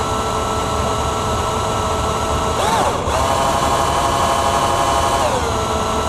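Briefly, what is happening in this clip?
Cordless drill with a twist bit drilling up through an aluminum L-bracket.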